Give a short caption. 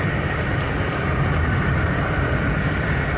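Car driving on a wet highway, heard from inside the cabin: a steady engine drone with tyre hiss from the wet road.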